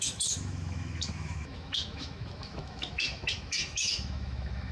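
Baby macaque giving short, high, harsh squeaks in quick clusters, a few near the start and a run of five or so around three to four seconds in: the distress calls of an infant when its mother walks off.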